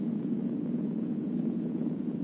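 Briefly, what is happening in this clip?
Jet airliner cabin at takeoff: a loud, steady rumble of the engines at takeoff power as the plane speeds down the runway and lifts off.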